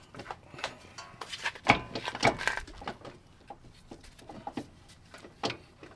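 Irregular metal clunks and clicks from a car's front brake rotor, caliper and steering knuckle being handled and worked loose from the strut, with a louder run of clatter about one and a half to two and a half seconds in.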